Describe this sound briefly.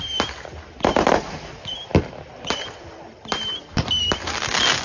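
Aerial fireworks going off repeatedly: many sharp bangs and pops at irregular intervals.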